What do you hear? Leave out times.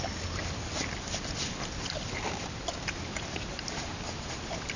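A horse eating frozen bran mash from a feed pan: irregular small crunches and clicks of teeth and lips working at the icy mash and knocking the pan.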